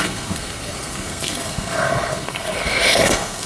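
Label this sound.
simmering pot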